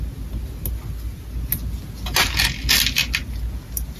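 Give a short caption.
A few short clinks of small crystal chips knocking together as they are picked out of a plastic drawer organiser.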